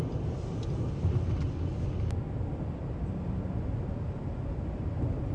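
Steady low rumble of tyre and road noise inside a car cruising at highway speed.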